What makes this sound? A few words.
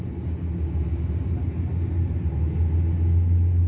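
boat engine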